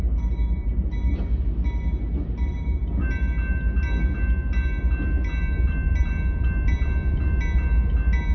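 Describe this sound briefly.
CSX GE ES40DC diesel locomotives rumbling at low speed as they approach a grade crossing.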